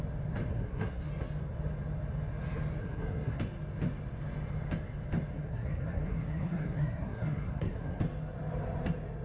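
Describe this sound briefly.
M62 diesel locomotive's General Motors diesel engine running steadily as it hauls a passenger train away from the station, with irregular clicks and knocks of the wheels over rail joints and switches.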